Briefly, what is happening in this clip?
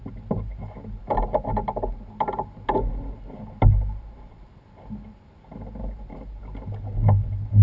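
Irregular knocks, bumps and rustling from a moored WaveRunner personal watercraft as a person climbs aboard and shifts about on its deck and seat.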